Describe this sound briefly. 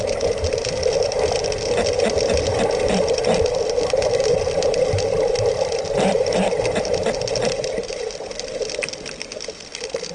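Underwater sound picked up by a submerged camera: a dense scatter of sharp clicks and crackles over a steady muffled rush.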